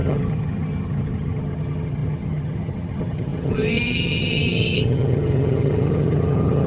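Yamaha MT-07's 689 cc parallel-twin engine running steadily under the rider on the open road. About midway a separate pitched call is held for about a second.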